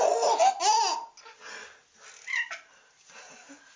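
A baby laughing: a loud run of laughs in the first second or so, then quieter, breathy laughs and sounds.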